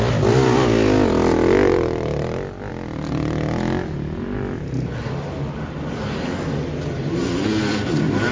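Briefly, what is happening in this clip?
Several enduro dirt bike engines revving hard, the pitch rising and falling over and over as the riders work the throttle.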